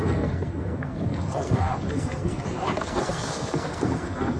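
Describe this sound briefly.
Rushing river water and wind buffeting the microphone as a kayak rides through choppy current.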